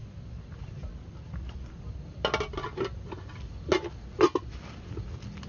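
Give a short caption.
Chopsticks scraping and tapping against a metal cooking pot while eating from it, four short strokes.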